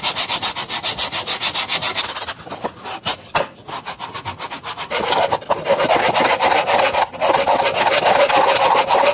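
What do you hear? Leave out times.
Sandpaper rubbed by hand along the edges of a small wooden box.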